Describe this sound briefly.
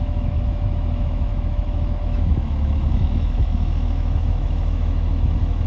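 Cummins ISM 400 turbo-diesel of a Western Star 4866S crane truck idling steadily.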